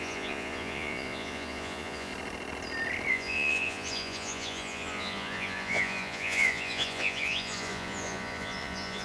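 Small birds chirping and calling over a steady outdoor background hiss. A steady low hum with higher tones above it comes in about five seconds in and again near the end.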